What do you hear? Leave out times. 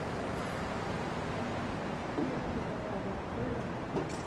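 Steady outdoor city street noise, a traffic-like rumble and hiss.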